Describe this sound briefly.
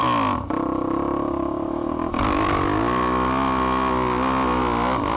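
ATV engine revving under load as the quad climbs a steep dirt hill, pitch rising and falling with the throttle, with brief let-offs a few times.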